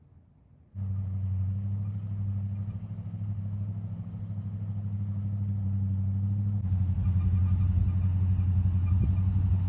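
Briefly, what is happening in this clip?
Engine of a ZIL-131 six-wheeled truck running steadily as it drives up a dirt track, growing louder as it comes close.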